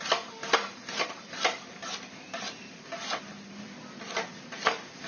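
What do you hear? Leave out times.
Hand-operated lever-arm vegetable cutter with a high-carbon steel blade chopping through a raw potato.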